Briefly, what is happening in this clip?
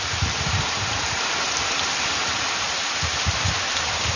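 Heavy rain falling steadily, a dense even hiss, with irregular low rumbles coming and going.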